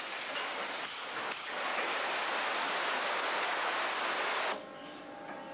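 Seawater sloshing and rushing across a flooded corridor floor as the ship rolls heavily in a storm: a loud, steady wash. About four and a half seconds in it drops abruptly to a quieter, steady hum.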